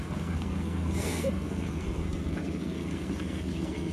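Water lapping and trickling against a fishing boat's hull over a steady low hum, with a short hiss about a second in.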